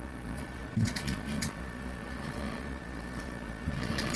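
A few light clicks and taps from a spring-loaded metal PCB holder and small circuit boards being handled and set down on a workbench mat, with one sharper knock about a second in.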